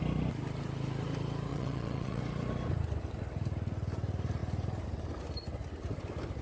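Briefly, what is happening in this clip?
Small motorcycle engine running while riding.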